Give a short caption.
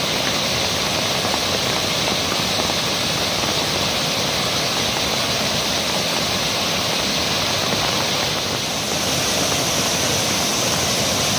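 Muddy, storm-swollen runoff rushing over rocks and churning in a stone channel.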